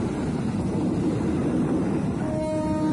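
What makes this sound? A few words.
train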